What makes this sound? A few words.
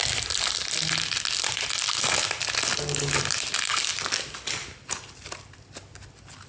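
slime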